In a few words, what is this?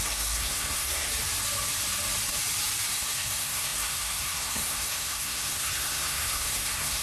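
frying bacon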